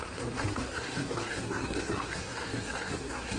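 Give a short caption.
A spoon stirring a thick white sauce in a steel saucepan: faint, soft wet squelching with light scrapes and a few sharper clicks of the spoon against the pan.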